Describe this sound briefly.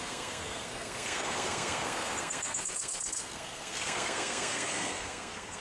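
Sea waves washing in slow swells.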